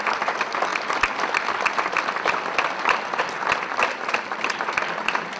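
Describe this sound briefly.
Theatre audience applauding steadily, dense clapping from many hands, as a guest is welcomed onto the stage.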